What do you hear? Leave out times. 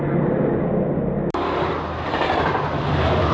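Amtrak Pacific Surfliner passenger train passing close at speed.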